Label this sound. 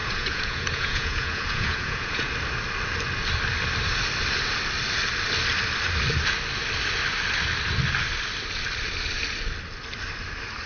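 river rapids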